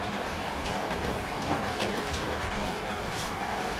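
Commuter train running along the track, heard from inside the driver's cab: a steady rumble of wheels on rail, with a few clicks as the wheels pass over rail joints.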